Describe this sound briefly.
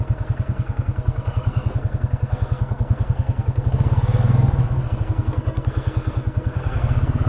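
Polaris Sportsman 570 ATV's single-cylinder engine running at low speed while the quad is turned around in a muddy creek bed, the throttle opened and eased off several times so the engine note swells and drops.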